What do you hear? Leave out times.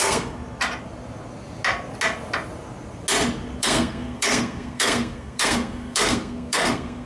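A hammer repeatedly striking a metal driver tool set in the axle tube of a GM 10-bolt rear axle, driving a replacement part into the housing.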